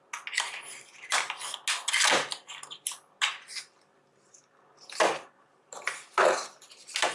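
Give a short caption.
Irregular unboxing handling noises: a run of short rustles, scrapes and sharp clicks as a cardboard phone box, its insert and plastic-wrapped accessories are handled and set down on a table, with a few brief silent gaps.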